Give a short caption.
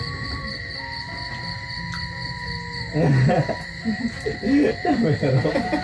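Crickets chirping in a steady, high, pulsing trill.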